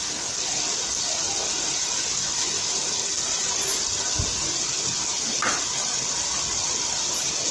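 Pot of sweet potato leaves boiling, a steady watery hiss. A dull thump a little before four and a half seconds in and a sharp click about a second later.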